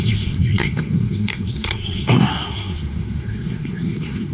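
A few sharp clicks and a short soft thump as a folding knife cuts the cord on a mesh fish bag, over a faint steady insect hum.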